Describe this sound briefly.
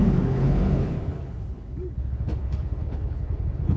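Side-by-side UTV engine running as it is driven over a rough trail, the engine note swelling and easing several times as the throttle is worked.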